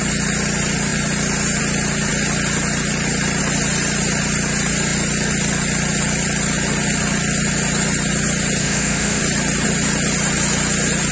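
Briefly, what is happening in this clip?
Pressure washer running steadily, its motor or pump humming under the hiss of the water jet on the paving.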